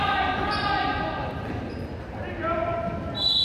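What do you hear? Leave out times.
Spectators and coaches shouting and cheering during a wrestling bout, several voices nearly continuous and echoing in a large gym, with a few knocks mixed in.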